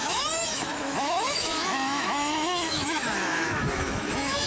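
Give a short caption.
Several radio-controlled off-road buggies racing, their small motors whining in many overlapping pitches that rise and fall as they speed up and slow down over the jumps.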